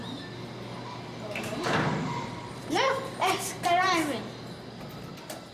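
Speech: a child's high voice making a few short, unclear utterances in the second half, after a soft noisy swell about one and a half seconds in.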